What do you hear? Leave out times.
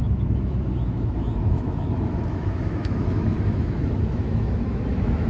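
Road traffic: a steady low rumble.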